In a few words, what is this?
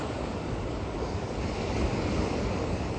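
ocean waves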